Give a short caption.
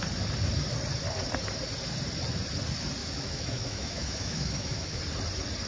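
A steady chorus of insects: one constant high-pitched buzz that never breaks, over a low rumble.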